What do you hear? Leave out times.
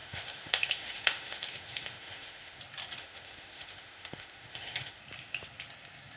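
Dried round red chillies and coriander seeds frying in hot oil in a steel kadai.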